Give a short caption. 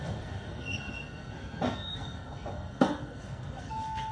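Rubber-tyred MP05 metro train slowing to a stop at the platform: a steady rumble with two short knocks.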